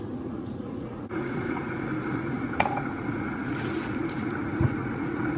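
A steady electric hum from a kitchen appliance starts abruptly about one and a half seconds in. A little after, a ceramic mug is set down on the hard countertop with a single sharp clink.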